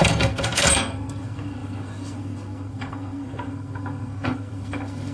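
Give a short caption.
A window frame and its catch being handled.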